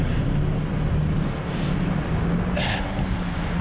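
Steady low rumble of wind on the microphone of a cyclist's action camera riding through city traffic, mixed with the noise of cars around it. A brief sharp sound about three seconds in.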